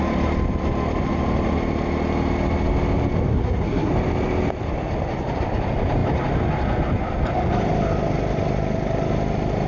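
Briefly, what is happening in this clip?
The kart's 9 hp engine running under throttle. Its pitch climbs and falls as the driver works the pedal.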